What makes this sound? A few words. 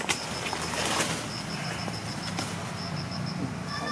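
insect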